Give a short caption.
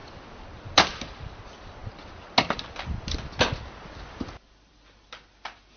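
Firewood being split with an axe.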